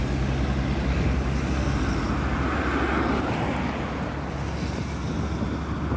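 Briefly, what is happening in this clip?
Heavy truck diesel engine running at a steady, even pitch.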